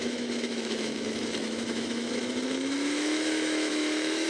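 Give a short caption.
Gasoline pickup truck engines at full throttle pulling a weight-transfer sled.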